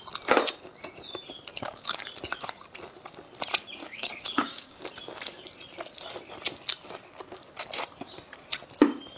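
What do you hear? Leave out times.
Biting and chewing braised spicy chicken feet close to a clip-on microphone, a steady run of small clicking and crackling mouth sounds.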